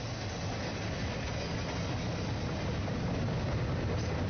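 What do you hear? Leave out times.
Double-stack intermodal container well cars of a freight train rolling past close by at speed: a steady, loud rumble of steel wheels on the rails.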